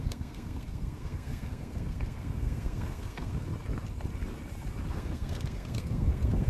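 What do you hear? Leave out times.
Mountain bike rolling fast down a dirt and gravel trail: wind rushing over the microphone, with the crunch of tyres on loose ground and scattered clicks and knocks from the bike over bumps.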